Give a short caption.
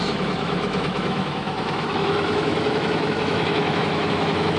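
Heavy 6x6 off-road truck engine running steadily.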